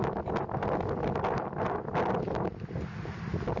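Strong wind blowing across the microphone in loud, uneven gusts.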